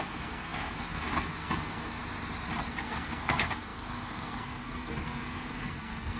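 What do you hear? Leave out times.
Diesel engine of a backhoe loader bogged down in mud, running loudly, its speed rising and falling again and again as the machine works its arm and bucket.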